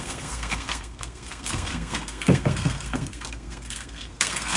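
Plastic bag and packing foam crinkling and rustling as they are handled and pulled open, in irregular bursts, with a dull knock a little past halfway.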